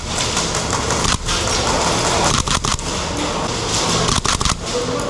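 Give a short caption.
Airsoft guns firing in an indoor arena: sharp cracks in short irregular clusters over a steady background hiss.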